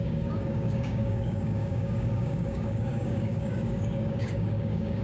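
Ocean Jet fast ferry's engines droning steadily at speed, with a constant steady hum over the rush of the churning wake.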